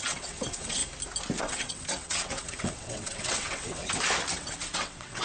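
Footsteps crunching and scraping on debris-strewn stairs and floor, a run of irregular crunches and knocks.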